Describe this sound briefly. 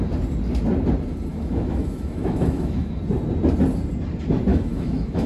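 A London Underground S7 Stock train heard from inside the carriage while running through a tunnel.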